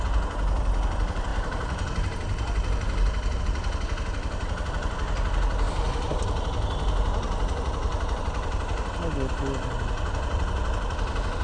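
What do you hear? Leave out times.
Petrol pump dispensing fuel through the nozzle into a motorcycle's tank.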